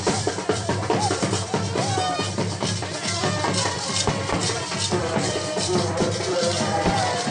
Rishikesh, Indoa, North Indian Wedding
the man who invited us after a while becamed our persecutor. Is not so easy to be guest here.